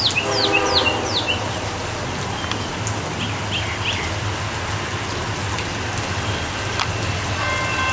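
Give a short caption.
Steady rain.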